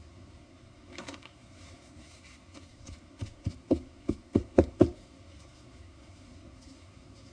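A run of about seven sharp, light knocks on a hard surface, about four a second, each louder than the last. A few softer taps come about a second earlier.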